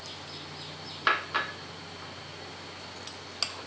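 Two light clinks of kitchenware against a glass bowl, a little over a second in, the second softer, with a faint tick near the end, over a low steady hum.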